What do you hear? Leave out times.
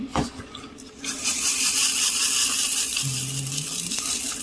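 A couple of light clicks.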